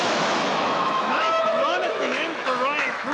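A wrestler's body slamming onto the wrestling ring mat as a stalling suplex lands, met at once by a burst of crowd cheering and applause that fades over a second or so. Voices carry on after it.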